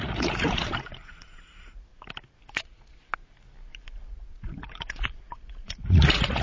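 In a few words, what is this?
diver bubbles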